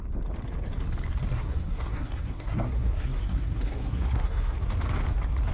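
Wind buffeting the camera microphone in a steady low rumble, with a few scattered light clicks.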